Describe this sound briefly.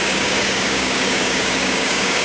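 Small Cessna's piston engine and propeller running in a steady drone, mixed with the rush of airflow, heard from inside the cockpit in flight.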